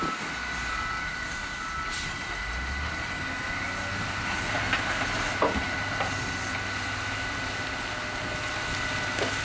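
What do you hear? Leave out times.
SDLG wheel loader's diesel engine working as it pushes dirt and rock, its low note rising and falling as the load and revs change.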